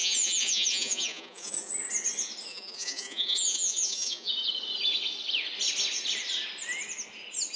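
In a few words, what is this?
songbird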